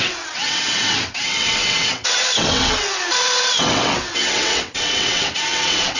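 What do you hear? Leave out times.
Light knocks and scuffs as the cement board is positioned.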